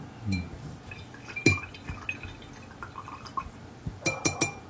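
A paintbrush being rinsed in a glass water jar: light clinks against the glass, each with a short ring, one about one and a half seconds in and a quick run of four near the end, with small ticks between.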